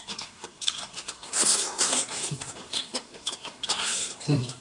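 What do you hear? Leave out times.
Close-up eating sounds of boneless chicken feet in sauce being chewed: irregular wet clicks and smacks.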